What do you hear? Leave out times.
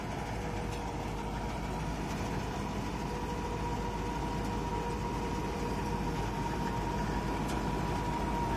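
Mahindra combine harvester running under load while cutting standing rice.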